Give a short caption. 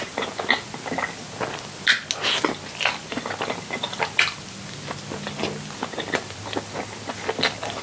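Close-miked chewing and biting of a person eating.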